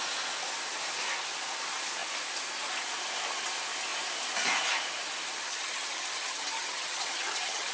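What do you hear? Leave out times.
Cubed stew beef sizzling as it browns in a cast iron skillet.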